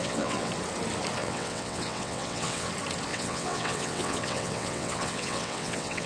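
Hot oil in a deep fryer sizzling steadily with fine, rain-like crackling, under faint background voices.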